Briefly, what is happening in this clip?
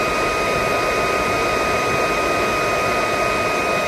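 A 110-volt handheld induction heater running under load: a steady fan rush with a constant high whine as its coil heats a steel nut red hot to free it from the bolt.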